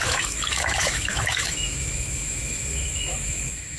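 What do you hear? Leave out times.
A knife cutting through chunks of raw green eggplant over a basin of water, with short clicks and splashing and dripping of water as the wet pieces are handled.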